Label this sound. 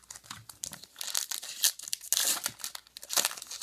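card pack wrapper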